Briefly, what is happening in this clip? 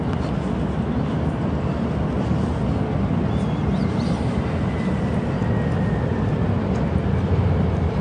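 Steady low rumble of city street ambience, with distant traffic and no single vehicle passing close.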